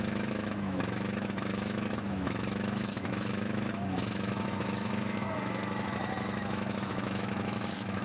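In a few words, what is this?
car engine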